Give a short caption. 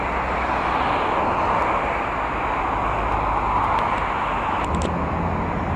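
Outdoor road traffic: vehicles passing one after another in a steady wash of noise.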